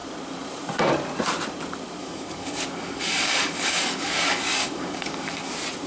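Yeast bread dough being punched down and kneaded by hand on a countertop to work the air out. A sharp thump about half a second in, then soft rubbing of the dough under the hands around the middle.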